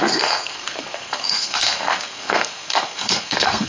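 Kittens mewing briefly at the start and again near the end, with light taps and scuffles of play on a wooden floor in between.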